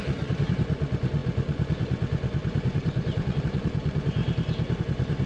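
Honda NX500's parallel-twin engine, fitted with an aftermarket Arrow Race Pro slip-on exhaust, cranks briefly on the starter and catches at the start. It then idles with an even, rapid pulsing beat from the exhaust.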